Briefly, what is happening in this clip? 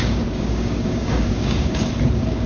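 Soft rustling from a person moving and handling fabric, over a low steady room hum.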